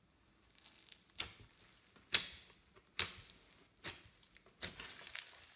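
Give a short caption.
Glossy slime mixed with foam beads being squeezed, stretched and kneaded by hand: sticky squishing with irregular crackles and sharp pops as the slime and beads are pressed and pulled apart.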